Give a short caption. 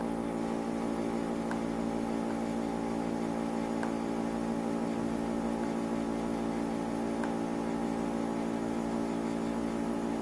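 Steady electrical mains hum in the recording, an unchanging buzz made of several stacked tones, with a few faint clicks scattered through it.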